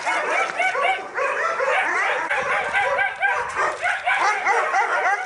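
Many kennelled shelter dogs barking and yelping at once: a dense chorus of overlapping short calls with no break.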